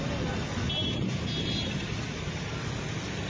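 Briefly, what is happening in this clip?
Busy street noise: voices of a crowd mixed with road traffic, cars and motorbikes passing.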